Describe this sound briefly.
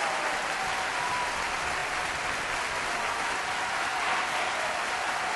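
Applause, many hands clapping in a steady, even wash.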